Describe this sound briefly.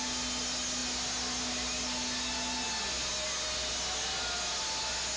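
Loud, dense cheering and screaming of a big concert crowd, distorted by a phone's microphone.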